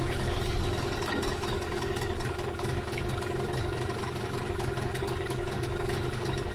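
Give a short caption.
Yamaha 15 hp two-stroke outboard motor idling steadily, freshly run on newly mixed gas and oil after a year and a half in storage.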